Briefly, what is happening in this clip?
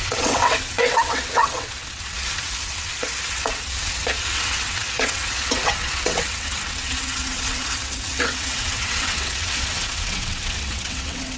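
Wide rice noodles and egg sizzling in a hot wok as a spatula stirs and scrapes them, with frequent sharp scrapes and clacks of the spatula on the pan.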